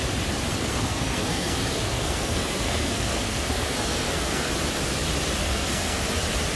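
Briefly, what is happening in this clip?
Steady rushing of a rocky jungle stream: an even, unbroken hiss of running water.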